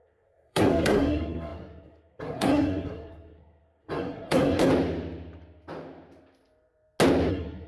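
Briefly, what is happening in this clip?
AR-15-style rifle firing about fourteen shots at an irregular pace, several as quick doubles.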